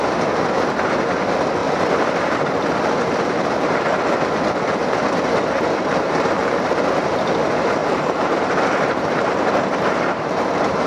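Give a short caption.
Steady road and engine noise of a car driving, heard from inside the cabin.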